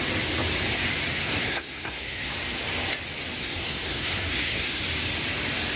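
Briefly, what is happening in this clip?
Plastic trunk trim panel being handled and pushed into place.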